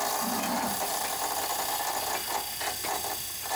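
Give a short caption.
Electric motor of a truck-mounted crane running under its handheld control, winding in cable to lift a forked log-lifting device.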